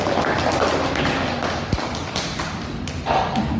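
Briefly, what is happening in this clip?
Audience of schoolchildren clapping, the applause thinning to scattered claps and dying away.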